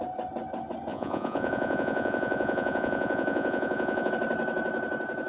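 Brother BQ950 sewing machine stitching during free-motion quilting, its needle going up and down in rapid, even strokes. The motor's whine climbs over about the first second and a half, then holds one steady pitch at the speed set on the speed-control slider.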